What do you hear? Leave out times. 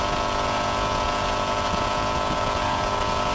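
Maserati Quattroporte Sport GTS's 4.7-litre V8 and its stock active exhaust running at speed.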